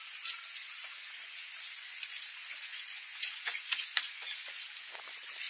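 Harbour water lapping and slapping against the wharf: a steady fizzing hiss with scattered crackles and a few sharper slaps about halfway through.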